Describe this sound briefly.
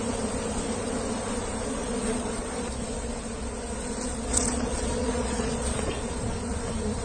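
A large colony of honey bees buzzing steadily, a constant hum around the opened log hive as the colony is disturbed by the honey harvest. Scattered short clicks and knocks from handling the comb sound over it.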